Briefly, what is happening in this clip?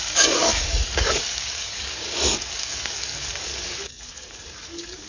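Chicken pieces sizzling as they fry in oil in a metal kadai, stirred with a spatula that scrapes against the pan in repeated short strokes.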